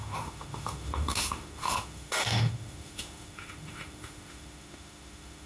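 Hands handling a small zippered fabric pouch and a glass nail polish bottle: a few short, sharp handling noises between about one and two and a half seconds in, then only faint ticks as the bottle's cap is twisted off.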